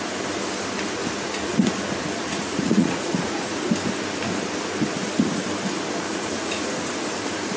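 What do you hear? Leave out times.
Sliced onions sizzling steadily in hot oil in a frying pan, with occasional knocks and scrapes of a wooden spatula stirring them against the pan.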